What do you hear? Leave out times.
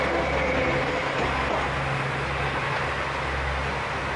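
KiHa 40-series diesel railcars.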